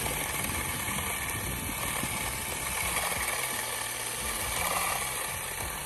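Cordless drill spinning a 3D-printed plastic mower blade at speed as it cuts through grass, the motor running steadily.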